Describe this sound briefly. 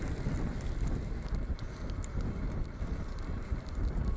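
Wind buffeting the microphone of a handlebar-mounted camera on a mountain bike at speed, over the rumble of the tyres on the road.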